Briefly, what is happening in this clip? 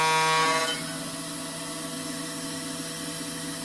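Cheap CNC spindle running with an end mill in aluminium.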